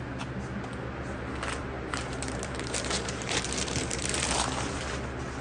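Packaging being torn open and handled, crinkling in irregular bursts that grow denser and louder in the second half, over a steady low hum.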